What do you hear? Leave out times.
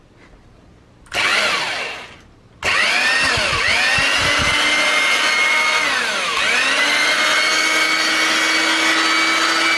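Vintage corded electric drill converted into a bottle-cap tightener, run by its trigger. After a few light handling clicks.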